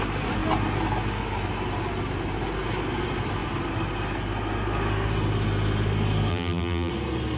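Diesel engine of a small tandem road roller running steadily as the roller drives over loose rubble and mud; its engine note shifts near the end.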